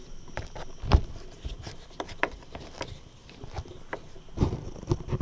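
Irregular clicks, knocks and light rattles of a loose seat headrest and its metal mounting being handled and worked with a hand tool, with a sharper knock about a second in.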